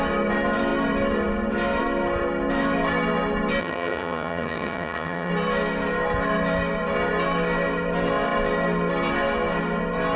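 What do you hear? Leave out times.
Church bells pealing, several bells ringing at once with their strokes overlapping in a steady, continuous peal.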